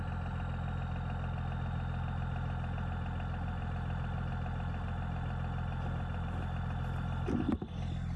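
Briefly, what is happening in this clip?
Cummins 5.9 L 24-valve inline-six turbo-diesel.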